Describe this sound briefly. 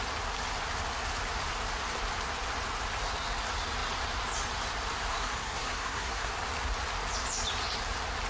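Steady rain falling.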